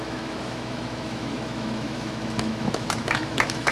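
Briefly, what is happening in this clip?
Steady low hum of idling vehicle engines.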